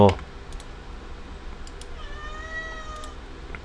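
A faint, high-pitched drawn-out call lasting about a second, near the middle, with a few soft clicks around it.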